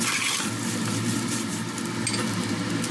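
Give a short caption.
Wooden spatula stirring and scraping rice with diced Spam in a nonstick frying pan, with light sizzling and a steady low hum underneath.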